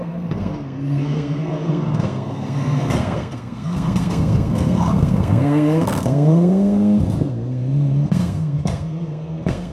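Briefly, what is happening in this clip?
Rally car engine heard on the stage, revving up and falling back again and again through gear changes, with sharp pops and cracks among the shifts.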